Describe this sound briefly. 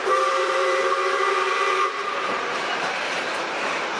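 Steam locomotive whistle sounding several notes at once: a short blast.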